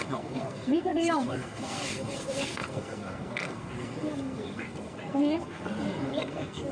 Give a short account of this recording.
During a very shiny afternoon on a day off, many people are staying on the main square of Malmö. Black-headed Gull shouting, two teenagers irritated with the bird, 3 persons sitting ON my microphones (they didn't see it !), Mallard duck eating bread crumbs and... my microphones. Tough life !